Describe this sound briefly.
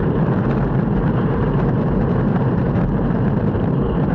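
Longboard wheels rolling steadily over city pavement, a continuous low rumble with no breaks.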